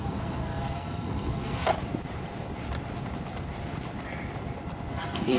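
Steady low background rumble with one sharp click about one and a half seconds in; a man's voice starts speaking near the end.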